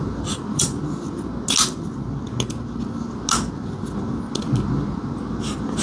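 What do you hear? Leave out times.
CJRB Scoria folding pocket knife being worked by hand.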